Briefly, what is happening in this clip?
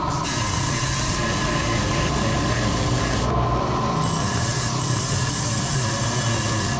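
Handheld grinder with a small abrasive cutoff wheel cutting a notch into the edge of a steel bracket: a steady grinding rasp over the motor's whine.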